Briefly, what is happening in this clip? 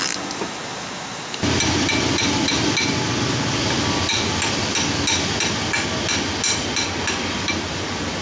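Socket ratchet working the brake drum bolts: scattered metallic clicks and clinks.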